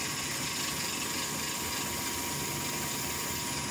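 Hardinge DV-59 lathe running steadily, a low hum with a thin steady tone above it, while a cut-off tool parts off a grade 5 titanium part.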